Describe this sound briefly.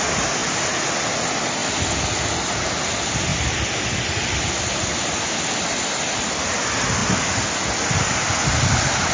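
Waterfalls cascading over rock ledges into plunge pools, a steady rushing of falling water.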